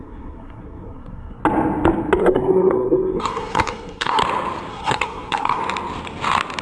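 A loud, rough crackling stretch, then a run of about eight sharp cracks and crunches, spaced roughly half a second to a second apart.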